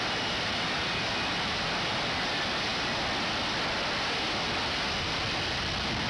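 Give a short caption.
F-35B STOVL jet's F135 engine and lift fan running at high power through a hover and vertical landing, a steady jet roar.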